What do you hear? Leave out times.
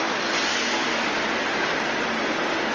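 Class 37 diesel locomotive moving slowly through the station, its engine running.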